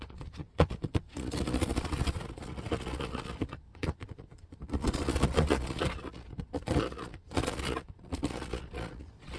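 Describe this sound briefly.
Serrated bread knife sawing back and forth through a hard, stale bagel on a plastic cutting board, with scraping, crunching strokes. The strokes come in runs with short pauses between them.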